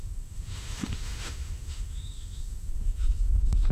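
Wind rumbling on the microphone during outdoor handheld filming, swelling near the end with a few clicks and knocks. A short faint bird chirp comes about halfway through, over a thin steady high tone.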